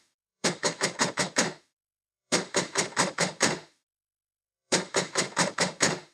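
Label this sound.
door knock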